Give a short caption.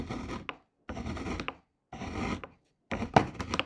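Chef's knife chopping a bar of dark chocolate into shavings on a wooden cutting board.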